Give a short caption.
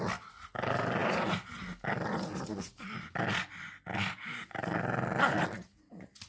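Pug puppy growling while tugging at a rope toy, in long rough stretches broken by short pauses.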